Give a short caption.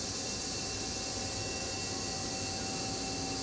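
Agie Agietron Advance 3 CNC EDM running under power with a steady hum and hiss. Over this, a higher whine starts and stops several times as the DC servomotors move the ram head over the tool-changer rack, with a few light clicks in between.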